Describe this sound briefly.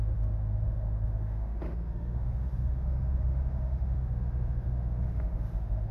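Car cabin noise while driving on a wet street: a steady low engine and road rumble whose pitch shifts now and then.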